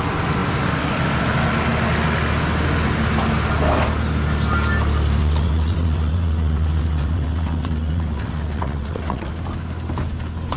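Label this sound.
vehicle engine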